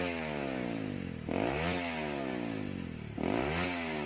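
Honda CB150R single-cylinder engine revved in three quick throttle blips, each rising fast and falling back slowly, through a gutted Ninja 250R muffler. The exhaust note is blaring, which the owner finds too harsh and wants made mellower.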